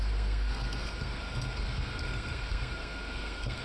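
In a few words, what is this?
computer keyboard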